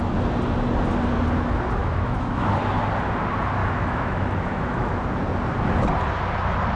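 Loud steady rumble of roadway traffic with a low steady hum, beginning to fade near the end.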